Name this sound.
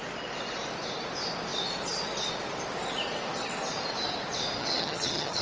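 birds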